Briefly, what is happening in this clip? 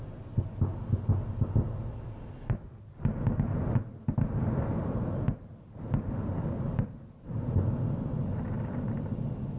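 Fireworks going off at a distance: irregular sharp bangs and booms.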